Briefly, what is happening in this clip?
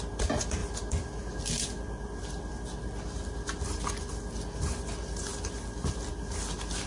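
Hands rolling and pressing soft bread dough on a wooden board: faint rustling of a plastic glove, soft slaps and scattered small clicks.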